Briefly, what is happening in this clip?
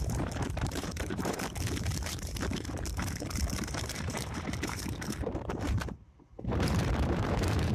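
Wind rushing and buffeting on the microphone, with road noise from a moving car.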